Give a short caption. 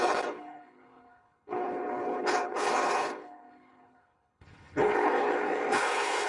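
Nathan K5LLA five-chime train horn, with its 2 bell reversed, blown in about seven blasts of a steady chord, some long and some short.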